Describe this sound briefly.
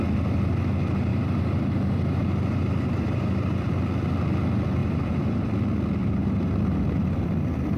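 Engine and propeller of a de Havilland Beaver floatplane heard from inside the cabin, running steadily as it descends to land on the water.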